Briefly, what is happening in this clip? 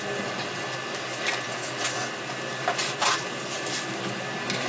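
Nylon paracord being handled and pulled while a lanyard is tied: scattered rubbing and rustling with occasional sharp clicks and taps.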